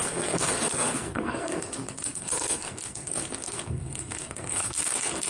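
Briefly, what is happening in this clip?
Close-up crunching and chewing of dry Chex Choco chocolate cereal squares, in irregular crackly bursts with short pauses between.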